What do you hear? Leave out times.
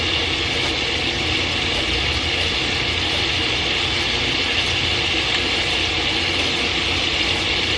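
Garlic being minced with a chef's knife on a wooden cutting board: light knife taps over a steady hum.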